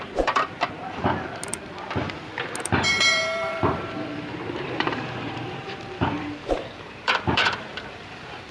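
Metal kebab skewers clinking and clattering against a charcoal grill's frame as they are turned by hand, in quick irregular clicks. A short ringing tone sounds about two and a half seconds in.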